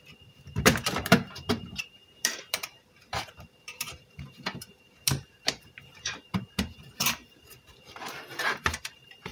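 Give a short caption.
Hands and a screwdriver working on a Pioneer car stereo's sheet-metal chassis as it is taken apart: scattered metallic clicks and taps, with several longer spells of scraping and rattling.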